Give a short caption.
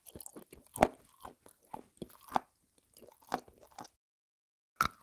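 Close-miked chewing and crunching of cream-covered biscuits, with wet mouth clicks, coming in irregular runs broken by short pauses.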